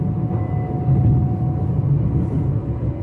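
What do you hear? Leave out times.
Solaris Tramino tram running: a steady low rail rumble with the thin whine of its electric drive.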